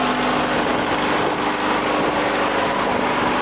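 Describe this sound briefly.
Case 580K backhoe's four-cylinder diesel engine idling steadily; its note shifts slightly up and down a few times.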